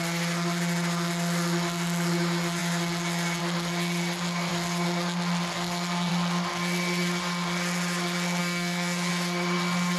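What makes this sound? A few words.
orbital sander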